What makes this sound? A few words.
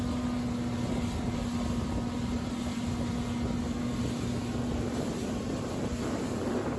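outboard motor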